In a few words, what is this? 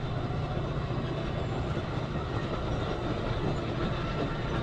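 commuter train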